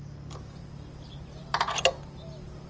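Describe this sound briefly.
Scattered metal clicks and clinks of a combination wrench working the bolts of a motorcycle's front sprocket retaining plate as they are tightened.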